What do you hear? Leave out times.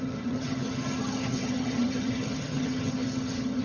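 A steady machine hum with a throbbing lower tone beneath it. Over it come a few light knocks and clicks from dough being handled on a countertop and baking tray.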